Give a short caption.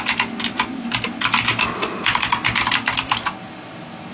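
Computer keyboard being typed on: quick runs of keystrokes broken by short pauses.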